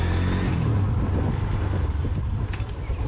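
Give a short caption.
A Honda CB 150F's single-cylinder four-stroke engine running as the motorcycle rides along at low speed.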